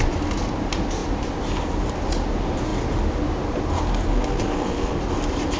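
Comic-book paper pages rustling and scraping as a page is turned by hand: a few short papery brushes and ticks over a steady hiss.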